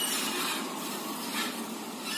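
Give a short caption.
A loaded Volvo tractor-trailer rig moving slowly over rough ground: steady running noise from the truck and trailer with a few short high squeals from the rig now and then.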